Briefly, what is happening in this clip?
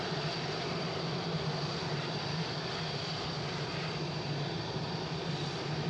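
Rolls-Royce Trent 1000 turbofans of a Boeing 787 running at low thrust as the jet taxis, a steady jet rumble with a thin high whine.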